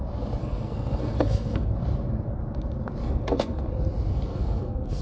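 Sewer inspection camera's push cable being pulled back by hand onto its reel: a steady low rumble with a few faint clicks, about one and a half and three and a half seconds in.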